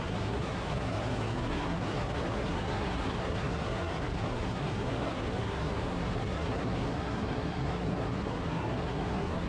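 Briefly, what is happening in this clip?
Waterfall rushing over rocks: a loud, dense, steady roar of falling water that does not change.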